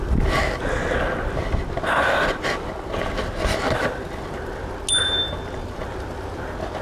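A handlebar bicycle bell rings once about four and a half seconds in: a single bright ding that dies away in about half a second. Under it run wind on the microphone and the rumble of the bike rolling on pavement, with a few knocks.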